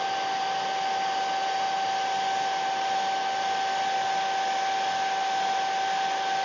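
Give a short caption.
Conair hair dryer blowing steadily to heat-set freshly airbrushed paint on a lure.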